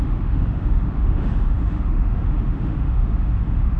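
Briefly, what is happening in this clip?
Steady low background rumble.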